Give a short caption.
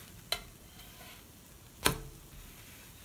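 Scattered sharp clicks, taps and short scrapes of kitchen utensils.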